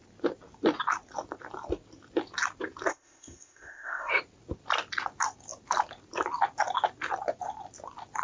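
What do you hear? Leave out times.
Close-up mouth sounds of someone chewing spicy mala tteokbokki with fish cake and sliced meat: wet smacking and small clicks, with a few longer, noisier mouthfuls.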